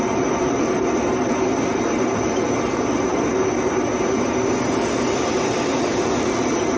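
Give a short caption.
ALCK6150 CNC lathe running under test, turning a long metal bar held in a steady rest: a steady machine hum with a thin high whine, broken a few times by short hissing bursts.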